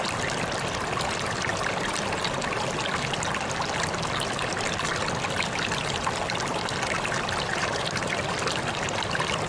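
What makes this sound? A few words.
stream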